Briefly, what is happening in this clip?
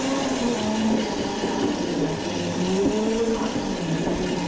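Razor Crazy Cart XL electric drift kart being driven: its electric drive motor whines.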